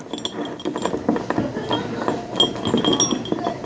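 Crayons rattling and clinking against one another and against the sides of a ceramic mug as a hand rummages through them: a run of small, irregular clicks, some with a brief high ring.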